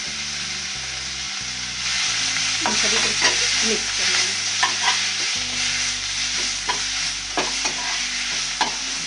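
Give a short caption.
Chopped onion, capsicum and carrot sizzling in hot oil in a steel kadhai, with a spatula scraping and tapping against the pan as they are stirred.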